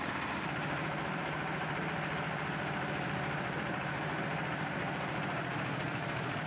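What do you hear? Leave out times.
A small diesel engine driving a paddy thresher runs steadily at working speed, with the threshing drum whirring as rice stalks are fed into it.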